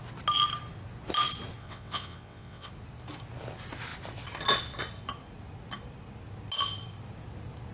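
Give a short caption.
Scattered metal clinks.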